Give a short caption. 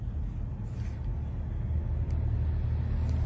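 Steady low background rumble with no speech.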